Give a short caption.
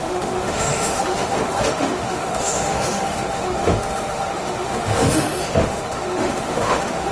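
KitchenAid Ultra Power stand mixer running steadily at low speed, its motor giving a constant whine as the beater stirs dry flour, sugar and walnuts in the steel bowl. Occasional clicks and a few brief high squeaks sound over it.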